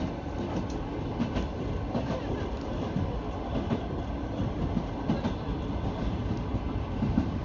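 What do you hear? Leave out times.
Inside a carriage of an ET2 electric multiple unit running at speed: a steady loud rumble of wheels on the track, with scattered clicks and knocks as the wheels run over the rails.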